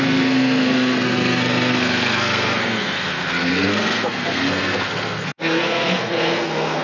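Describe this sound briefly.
Roll-caged off-road 4x4 engine held at high revs as it drives through deep mud.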